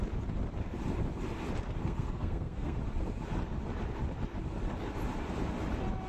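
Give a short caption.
Wind buffeting the microphone over the running noise of a passenger train at speed, heard from an open door or window of the coach.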